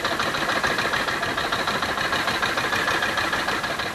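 Small outrigger fishing boat's engine running steadily, a fast even chug.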